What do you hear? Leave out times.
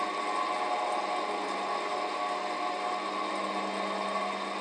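Belt drive motor of a Hengli HSA1505 belt furnace, run by a variable-frequency drive, speeding up after its belt speed is raised to 100 mm/min.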